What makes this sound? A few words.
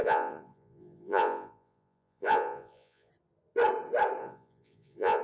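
dog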